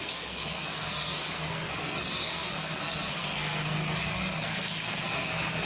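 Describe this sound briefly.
Hot oil sizzling steadily as sabudana vadas deep-fry in a steel pot, with a low steady hum underneath.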